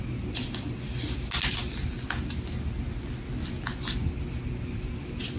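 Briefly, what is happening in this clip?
A square sheet of origami paper being folded and creased by hand.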